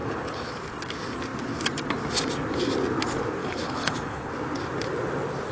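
Steady low rumbling background noise that swells and fades slowly, with scattered faint clicks over it.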